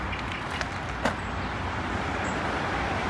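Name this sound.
road traffic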